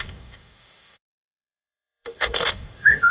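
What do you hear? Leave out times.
Mostly near silence, broken by a few faint, short crackling scrapes as bare wire ends from a car battery are touched together and shorted to throw sparks into a bottle rocket's IP-solution vapour.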